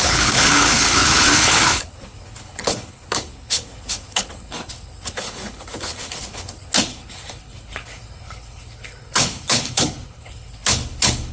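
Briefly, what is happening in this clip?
Hammer striking during bamboo fence building: sharp blows, some in quick runs of several strikes, with stretches of steady noise in between.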